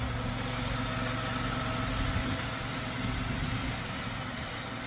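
The 10 HP petrol engine of a Sraja R525 power weeder runs steadily while its front reaper attachment cuts standing wheat. It grows a little fainter near the end.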